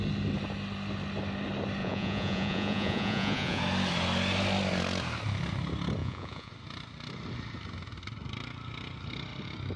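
Arctic Cat XR 700 ATV's single-cylinder engine running under throttle as the quad drives through a water-filled ditch, with water splashing. The engine is loudest as it passes about five seconds in, its pitch dropping, then fades as it moves away.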